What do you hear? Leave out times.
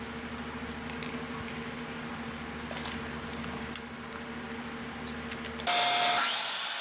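Craftsman compound miter saw cutting 2x4 lumber, its blade whine rising and falling through repeated cuts in two long loud stretches. Between them, a quieter steady hum.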